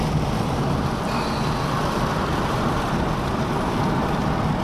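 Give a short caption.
Car driving along a road.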